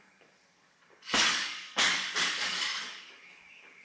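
A 205-lb barbell loaded with bumper plates dropped from the shoulders onto the gym floor. There is a heavy thud about a second in, a second bounce half a second later and a smaller third, with rattling that dies away.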